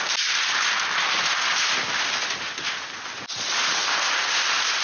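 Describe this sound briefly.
Tyvek housewrap sheeting crinkling and rustling as it is handled and spread, rising and falling in loudness, with a few sharp clicks.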